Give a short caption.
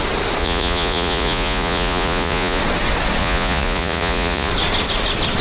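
Outdoor ambience.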